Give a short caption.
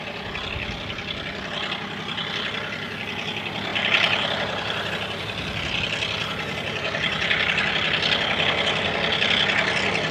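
Clyde/EMD G6B diesel locomotive approaching with its engine running, growing steadily louder.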